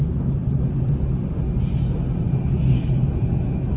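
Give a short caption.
Munich U-Bahn Type C2 train running through the tunnel.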